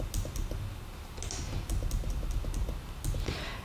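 Typing on a computer keyboard while numbers are entered: faint, irregular key clicks over a low steady hum.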